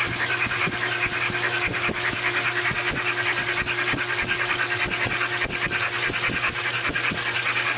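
Toyota 2JZ inline-six turned slowly by an electric motoring stand, with no combustion and its valve covers off: a steady electric hum with rapid, uneven ticking from the exposed twin-cam valvetrain.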